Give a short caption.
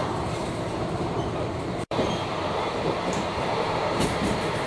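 Running noise of a locomotive-hauled sleeper-train passenger coach heard from inside the coach: a steady rumble of wheels on rail, with a few faint ticks.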